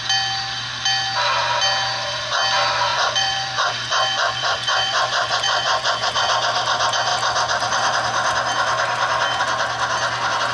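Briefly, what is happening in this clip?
Bachmann Echo Valley Express HO steam locomotive's onboard DCC sound: a short whistle blast.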